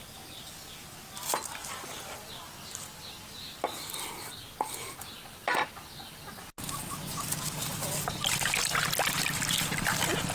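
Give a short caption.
Splashing water as green onions are rinsed by hand in a plastic basin.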